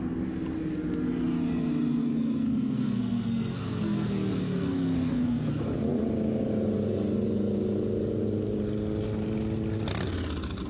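Motorcycle engines running and revving, the pitch falling and then climbing again as bikes come along the road. Near the end comes a sudden crash as a rider lowsides and slides into the parked motorcycles.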